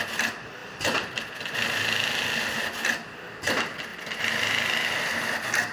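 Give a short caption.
Computerized mattress side-panel pattern sewing machine running, its needle stitching steadily. The run breaks for a brief pause.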